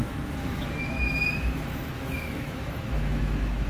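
Low, steady rumble of a heavy truck, with a short high squeal about a second in and a briefer one soon after; the rumble grows louder near the end.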